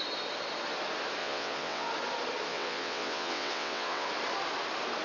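Steady rushing splash of water polo players swimming and churning the pool water, an even noise with no single event standing out.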